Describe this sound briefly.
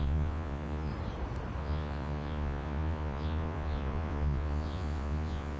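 Outdoor city ambience.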